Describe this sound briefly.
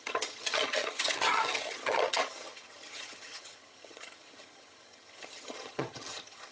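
Metal clicks and clinks as the chrome sandwich toaster is screwed back together with a screwdriver.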